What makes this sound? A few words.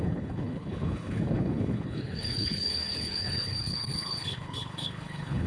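wind noise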